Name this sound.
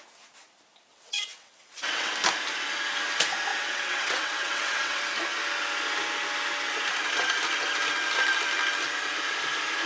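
robot vacuum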